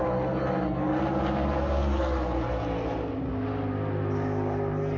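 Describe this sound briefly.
Winged sprint car's V8 engine at speed on a paved oval during a qualifying lap.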